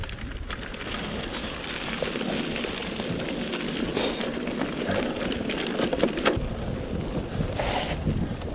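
Mountain-bike riding noise: wind buffeting the camera's microphone while the tyres roll over gravel and dirt trail. The bike rattles over bumps as a steady stream of small clicks.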